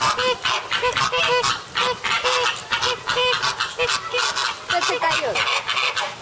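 A flock of flamingos honking in a dense, continuous chorus of short, goose-like calls, several a second and overlapping, as the birds squabble.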